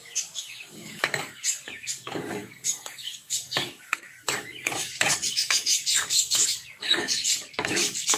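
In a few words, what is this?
spatula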